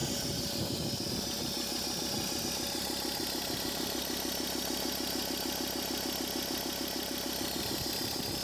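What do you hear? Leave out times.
2013 Mazda BT-50's 3.2-litre five-cylinder turbo-diesel running, idling steadily.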